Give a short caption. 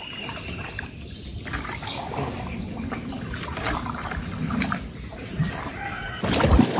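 Crows cawing over quiet outdoor ambience.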